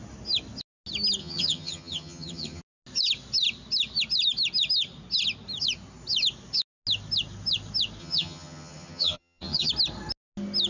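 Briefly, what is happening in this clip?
A group of baby chicks peeping nonstop.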